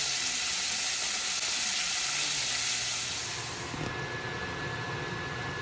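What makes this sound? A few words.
frying oil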